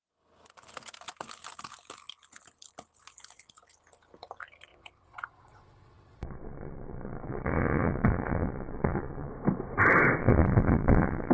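A car tyre rolls over objects and crushes them: crackling, cracking plastic and squelching jelly and liquid. About six seconds in it turns into a louder, muffled run of popping and splattering as eggs and a plastic ketchup bottle burst under the wheel.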